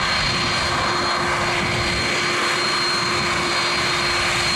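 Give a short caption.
Aircraft engines running loud and steady for the whole stretch, a thin high whine over a constant rush of noise.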